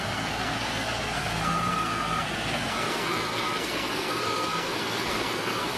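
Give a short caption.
Caterpillar 950M wheel loader's diesel engine and a gravel screening plant running together in a steady, dense machinery din.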